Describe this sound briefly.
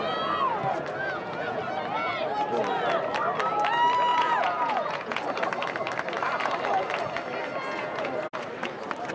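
Grandstand crowd cheering and shouting runners on during a sprint relay race, many voices yelling at once.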